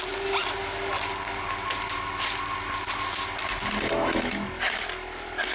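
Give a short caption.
Airsoft rifles firing: irregular sharp single shots and short rapid bursts of clicks.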